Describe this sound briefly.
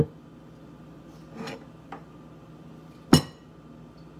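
A metal spoon stirring quickly in a small glass dish.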